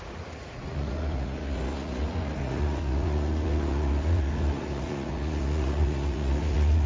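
A 15 hp Mercury outboard motor opens up about half a second in and runs steadily at high throttle, pushing a small aluminum boat along, with wind and rushing water mixed in.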